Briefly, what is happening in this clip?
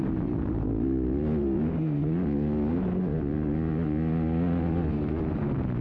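2019 Yamaha 250F's four-stroke single-cylinder engine, its pitch climbing and dropping over and over as the throttle is opened and shut through the lap.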